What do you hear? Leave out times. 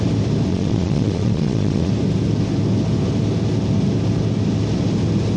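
Steady cabin noise of an Embraer E170 airliner in flight, heard from a window seat over the wing: its two CF34 turbofan engines and the rush of air around the fuselage make an even drone with a low hum and a faint held tone.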